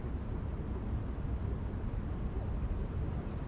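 Steady city road traffic noise from cars and trucks, with a deep rumble.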